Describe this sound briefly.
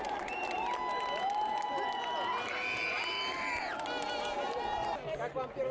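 A crowd of football fans cheering a goal: many voices shouting and whooping with long drawn-out yells.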